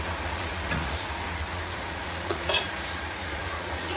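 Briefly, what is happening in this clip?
Metal ladle clinking against a steel bowl of dosa batter.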